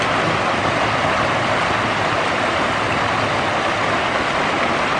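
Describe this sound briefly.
Steady rushing of a shallow mountain stream flowing over rocks.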